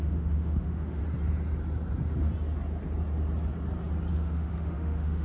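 A steady low engine hum that holds even throughout, over faint outdoor background noise.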